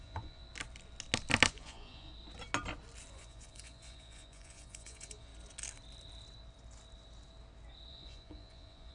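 Wood fire crackling, with a handful of sharp pops, the loudest cluster about a second in. Crickets chirp behind it as a steady, even high tone.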